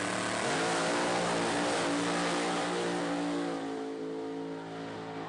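Supercharged drag racing car launching from the start line at full throttle: a very loud engine note that is loudest for the first three seconds and fades somewhat as the car pulls away down the strip.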